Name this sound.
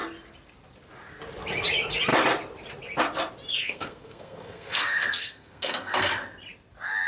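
parrot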